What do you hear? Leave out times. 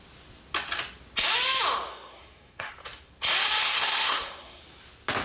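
Air-powered hand tool on a hose, run in two short bursts on the seat-back hinge bolts.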